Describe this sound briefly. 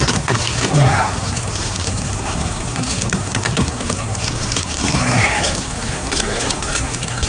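Foil-faced roof insulation crinkling and rustling as it is pressed and smoothed by hand along a metal roof edge, with scattered clicks and taps.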